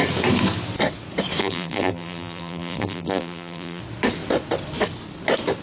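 Irregular light clicks and taps of a spatula and a wire mesh strainer against a frying pan as fried anchovies are scooped out of the oil, about a dozen scattered knocks.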